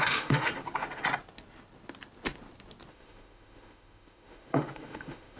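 Metal clicks and rattles of a key and split key ring being fiddled against and into a brass puzzle padlock. There is a busy run of clinks in the first second and a half, a few scattered clicks, a quiet stretch, then one sharp click near the end.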